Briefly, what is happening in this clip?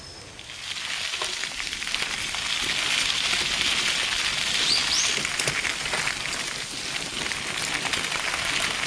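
Steady rushing hiss of a mountain bike being ridden: tyre and wind noise.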